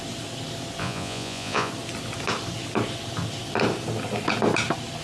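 Metal serving knife clicking against a glass dish while cutting into a set chocolate mousse: a series of sharp ticks starting about two seconds in, the loudest near the end, followed by a quick cluster of clicks.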